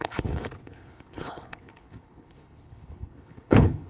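Rustling and knocking from a handheld phone being handled and rubbed against clothing, in a few short bursts, with a loud thump near the end.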